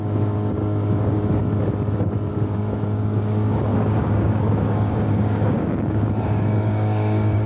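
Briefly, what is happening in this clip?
Small outboard motor on a 10-foot boat running at speed with a steady drone.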